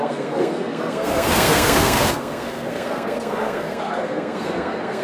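Indistinct talking and crowd chatter in a large hall, with a loud hiss lasting about a second about one and a half seconds in.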